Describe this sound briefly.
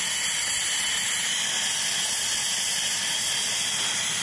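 Oxy-fuel cutting torch hissing steadily as its flame cuts through a steel beam.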